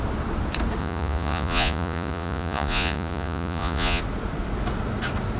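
Knife cutting raw chicken breast into small cubes on a cutting board: faint soft slicing strokes, with two sharp taps of the blade on the board, the louder about two and a half seconds in.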